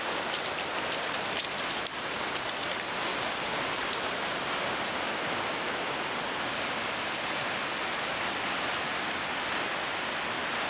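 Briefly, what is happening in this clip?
Mountain river and waterfall rushing: a loud, steady wash of water noise.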